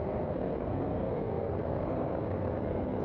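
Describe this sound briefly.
Steady, loud rumble of wind and road noise on the microphone of a camera mounted on a moving vehicle travelling at road speed, with no distinct engine note standing out.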